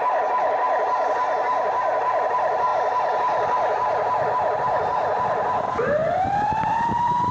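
Vehicle siren sounding loud in a fast, repeating yelp for about six seconds, then switching to a slow wail that rises and begins to fall near the end.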